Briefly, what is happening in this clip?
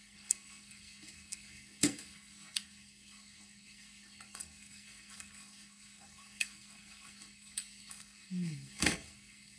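Knife work on a hard, unripe green mango, with a few sharp clicks.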